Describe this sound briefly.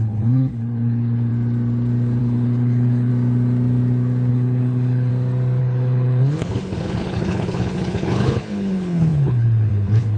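Audi S3's 1.8-litre turbocharged four-cylinder heard from inside the cabin while driving at highway speed.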